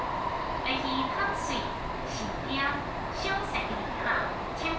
from Songjiang Nanjing Station to Minquan West Road Station, Binaural recordings, Zoom H4n + Soundman OKM II